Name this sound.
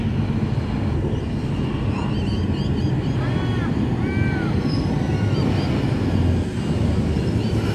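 train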